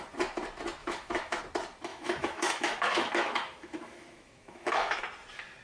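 Rapid clicking and rattling of a generator's plastic air box cover being worked loose and pulled off, with one louder knock about four and a half seconds in.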